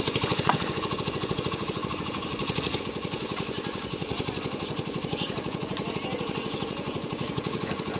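A small engine running steadily with a fast, even beat of about nine pulses a second.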